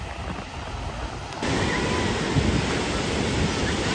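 Ocean surf washing in, with wind rushing on the microphone. The noise jumps abruptly louder about one and a half seconds in.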